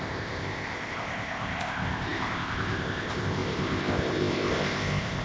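A motor vehicle running close by: a steady engine hum under road hiss that grows slowly louder.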